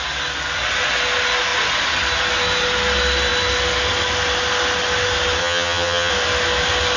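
Makita trim router on an MPCNC running steadily while its bit carves a wooden board: a constant whine with hiss, louder about half a second in.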